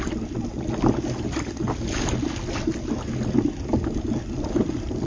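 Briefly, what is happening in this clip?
Water sloshing and lapping against a fishing kayak's hull as it moves, with wind on the microphone and a few light knocks.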